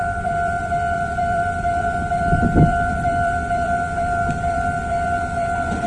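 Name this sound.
railroad crossing bell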